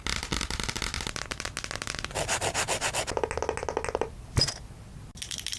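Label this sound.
ASMR triggers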